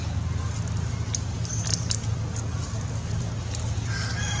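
Scattered light ticks and rustles over a steady low hum; about four seconds in, a drawn-out high animal call with several overtones begins and holds for over a second, like a rooster crowing.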